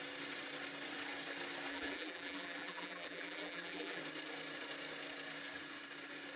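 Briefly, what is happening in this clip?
Metal lathe turning a steel bar: a few handling knocks and clicks as the workpiece is fitted.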